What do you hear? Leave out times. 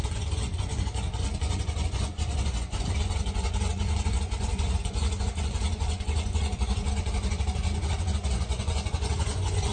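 Built small-block Ford V8 in a 1975 Ford F100 idling steadily, a loud, deep engine sound with no revving.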